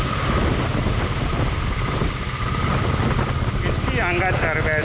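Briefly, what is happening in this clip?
Motorcycle engine running steadily while riding in traffic, heard from the rider's position with a constant low drone under road and wind noise. A voice comes through a few times.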